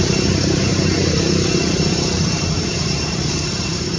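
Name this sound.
engine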